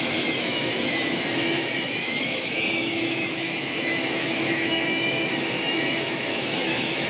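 Electric rotary polisher running steadily while buffing a fibreglass yacht hull, a high motor whine that wavers slightly in pitch as the pad is worked over the gelcoat.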